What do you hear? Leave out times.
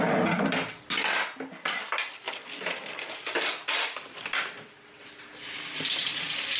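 Kitchen handling sounds: scattered knocks and clinks as a bowl, a tofu tub and grocery packaging are handled and set down on a wooden table, with plastic packaging rustling.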